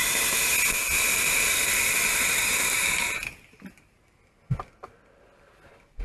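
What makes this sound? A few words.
vape atomizer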